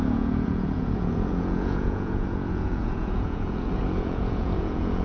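Scooter engine running hard during a straight-line run, with wind rumbling on the helmet camera's microphone.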